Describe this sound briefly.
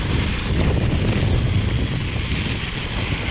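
Wind rushing over the action camera's microphone with a steady low rumble as a Cannondale Scalpel mountain bike rolls through forest over wet leaves. Now and then there are small clicks and rattles from the bike.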